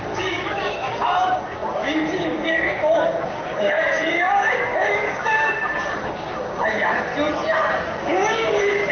Itsara nuphap, Khwaeng Chakkrawat, Khet Samphanthawong, Krung Thep Maha Nakhon, Thailand - Bangkok Chinatown chinese opera on the street
on the street, people around, a market stand - chinese opera cd being sold